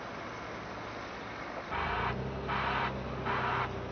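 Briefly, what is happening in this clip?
Steady site machinery noise.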